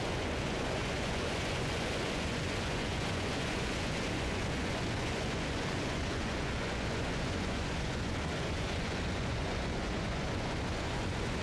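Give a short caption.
RS-25 liquid-hydrogen/liquid-oxygen rocket engine firing at steady thrust during a hot-fire test: a loud, unbroken roar of exhaust noise that holds level throughout.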